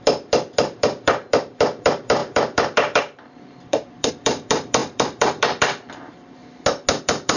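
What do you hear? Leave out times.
Small hammer tapping small nails into the side of a thin wooden box.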